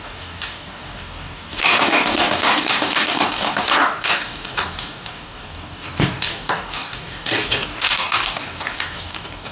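A deck of fortune-telling cards being shuffled by hand: a quick run of card flicks and taps lasting about two and a half seconds, then a second, sparser run a couple of seconds later.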